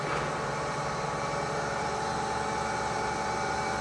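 Gear-driven machine running steadily: an even mechanical hum with several constant tones from its motor and gear train.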